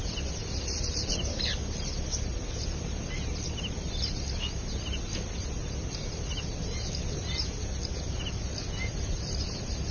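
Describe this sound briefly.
Open-air ambience: birds chirping and calling here and there over a steady high-pitched drone and a low rumble.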